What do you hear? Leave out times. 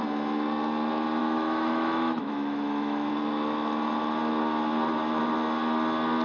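Honda CB500 parallel-twin race bike engine at full throttle, heard onboard. It climbs steadily in pitch and drops sharply at each upshift.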